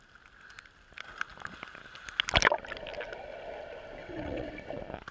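Raindrops ticking on a pool's surface at the camera, then a loud splash about two seconds in, followed by muffled bubbling and gurgling heard underwater as a swimmer glides along the pool bottom.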